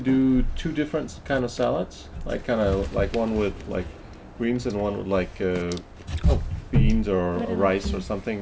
neoscenes: preparing for the ADA food
Wanganui East, New Zealand, 6 December 2010, 20:22